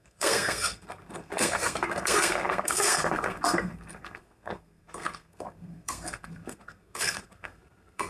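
Flat metal spatula scraping and stirring moist grated fresh coconut and milk around a metal kadhai. It starts with a run of continuous scraping strokes for about three seconds, then continues as shorter, separate strokes with pauses between them.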